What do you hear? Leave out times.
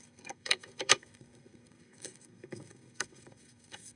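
Metal wrench clicking and clinking on a nut and bolt as it is turned on a steel frame: a string of irregular sharp clicks.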